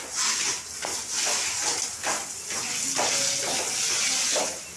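Water from a hose spraying onto a pleated mesh sliding door: a steady hiss with many short splashy bursts, fuller for a couple of seconds past the middle.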